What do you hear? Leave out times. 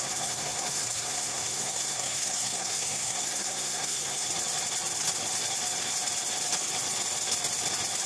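A router and table saw running together while a wooden bowl blank spins in a turning jig and is cut on its outside, a steady, loud machine noise with scattered sharp ticks of the cut. The blank is not perfectly centred, so the rig vibrates heavily.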